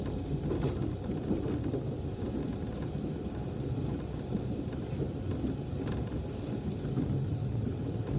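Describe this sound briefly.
Nishitetsu Kaizuka Line electric train running, heard from inside the carriage: a steady rumble of wheels on rail.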